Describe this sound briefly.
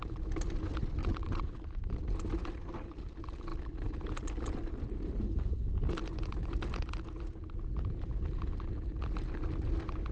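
Enduro mountain bike descending a dirt forest trail, heard from a rider-mounted GoPro Hero4: constant rattling and clattering of the bike over roots and bumps over a low rumble of tyres and wind.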